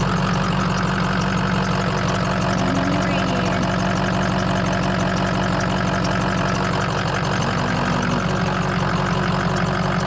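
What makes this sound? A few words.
truck engine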